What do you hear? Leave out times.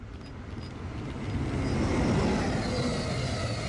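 A train passing close by on the rails.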